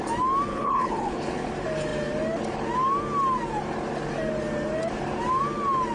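Police car siren cycling about every two and a half seconds, each cycle a tone rising and falling followed by a short lower tone, over steady engine and road noise.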